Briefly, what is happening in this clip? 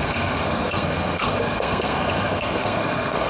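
Marker pen writing on a whiteboard: faint, irregular taps and squeaks of the tip over a steady hiss.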